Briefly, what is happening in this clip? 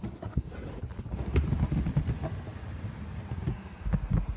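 Cardboard scraping and rustling as a large outer shipping carton is slid up and off an inner cardboard box, with a few sharp knocks.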